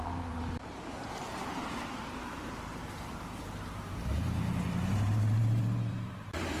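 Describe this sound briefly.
Cars driving past one after another, their engines rising in pitch as they rev and pull away.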